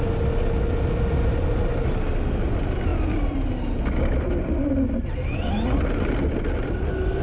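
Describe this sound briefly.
Onboard sound of a Traxxas Slash 2wd 1/10-scale electric RC truck driving: a motor and gear whine that rises and falls with the throttle, dropping away sharply a few times as the throttle is let off, over a steady rush of tyre and wind noise.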